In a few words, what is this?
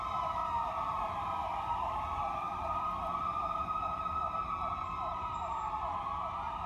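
police siren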